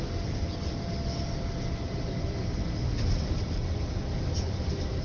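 Steady low rumble of engine and tyre noise heard inside a moving vehicle at highway speed, with a few faint ticks in the second half.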